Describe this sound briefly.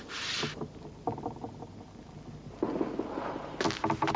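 A few short rasping scrapes.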